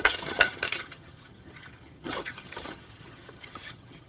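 Zipper on a nylon camera sling backpack being pulled open in short rasping runs: one in the first second and another about two seconds in.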